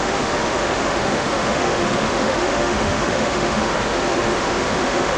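Steady, even hiss of room noise with a faint low hum, unchanging throughout; no distinct events.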